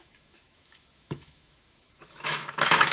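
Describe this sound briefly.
Toothbrush bristles scrubbing a circuit board wet with isopropyl alcohol to clean off flux residue after soldering. It comes in several short bouts of rapid scratchy brushing.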